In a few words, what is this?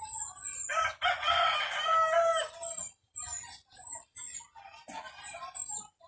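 rooster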